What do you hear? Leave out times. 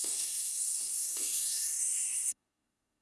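Chopped onions sizzling in hot cooking oil in a nonstick frying pan, stirred with a wooden spoon.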